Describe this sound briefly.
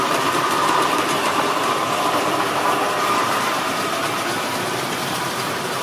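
Model railway trains running on the track.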